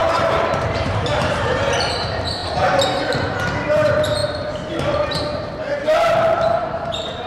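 Live gym sound of a basketball game: a ball bouncing on the hardwood floor, sneakers squeaking and players' voices calling out, echoing in a large gym. The sound begins abruptly about a third of half a second in.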